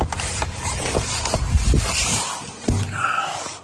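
A flattened cardboard box scraping and crinkling against pavement as a person crawls onto it, with irregular handling clicks and knocks. A sharp knock about three seconds in is the loudest sound.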